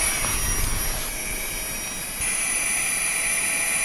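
Flextailgear Tiny Pump X battery-powered mini air pump running steadily, blowing air into a Sea to Summit sleeping mat through its valve, with a high, steady whine over a rush of air. The mat is nearly full. The tone shifts slightly about two and a half seconds in.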